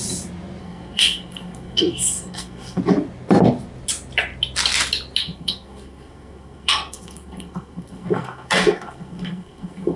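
Kitchen handling noises at a table: a short hiss at the start, then scattered clicks and a loud knock about three and a half seconds in, followed by irregular rasping strokes as a block of cheese is rubbed down a metal box grater on a cutting board.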